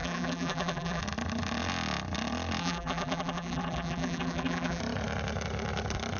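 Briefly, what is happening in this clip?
Motorcycle engine running through a CJDW hexagonal-tip aftermarket muffler, revved up and down repeatedly so the loud exhaust note rises and falls.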